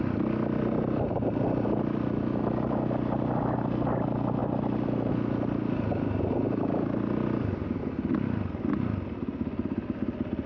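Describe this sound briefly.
Honda CRF450R single-cylinder four-stroke dirt bike engine running under way as the bike is ridden.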